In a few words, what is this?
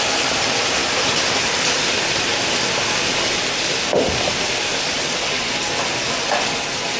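frying pan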